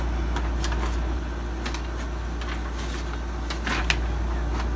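Scattered light clicks and rustles of hands handling paper and small things on a desk, over a steady low hum, with a sharper click about four seconds in.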